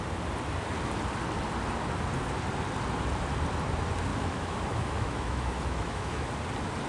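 Steady outdoor rushing noise with a low rumble underneath, even throughout, with no distinct events standing out.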